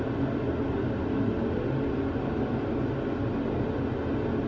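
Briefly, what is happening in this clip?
A steady mechanical whir, even in level throughout.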